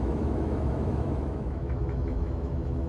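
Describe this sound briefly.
ATR 72 turboprop engines and propellers heard from inside the cabin through a landing.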